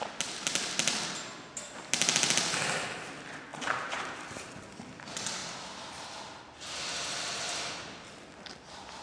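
Airsoft guns firing in rapid automatic bursts, each a fast string of clicking shots, the longest about two and a half seconds in, with scattered knocks between bursts.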